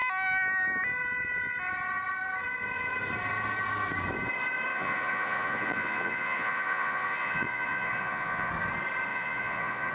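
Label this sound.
ambulance siren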